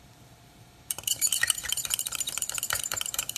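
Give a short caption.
A stirring rod rattling quickly against the inside of a glass beaker of sludge.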